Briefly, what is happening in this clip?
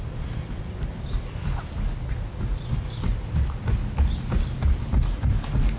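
Outdoor rural soundscape: a steady low rumble with faint, scattered bird calls.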